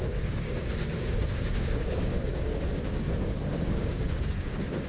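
Strong wind buffeting the microphone: a steady low rumble with a rushing hiss over it.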